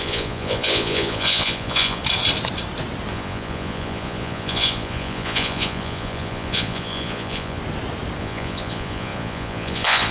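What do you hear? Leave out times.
A small hard toy ball clattering and rattling on a hardwood floor as it is batted about.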